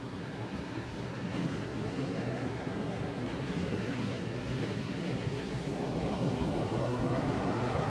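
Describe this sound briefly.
Sea surf.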